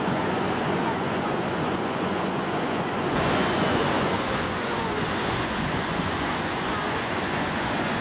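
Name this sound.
waterfall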